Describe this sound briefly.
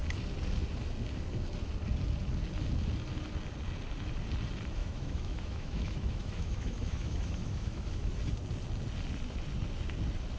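Steady wind rumbling on the microphone.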